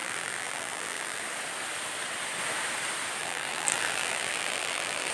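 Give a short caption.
Steady rush of water from a small waterfall spilling into a stream pool.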